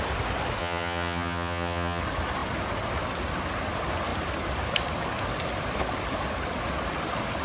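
Shallow rocky stream rushing steadily over boulders in small rapids, with one sharp click about five seconds in.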